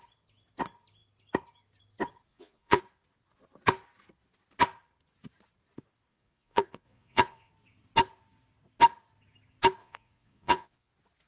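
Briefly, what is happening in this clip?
Starts quiet.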